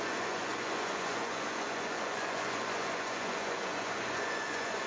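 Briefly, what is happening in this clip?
Steady road and tyre noise inside a moving car's cabin, with the hiss of tyres on a wet road and a faint low hum underneath.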